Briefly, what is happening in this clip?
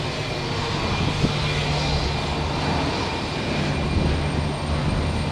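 Jet aircraft turbines running on the apron: a steady high whine over a low hum.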